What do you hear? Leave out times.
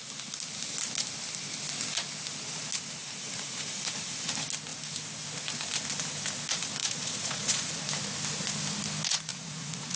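Wood fire of burning logs crackling: irregular sharp pops over a steady hiss.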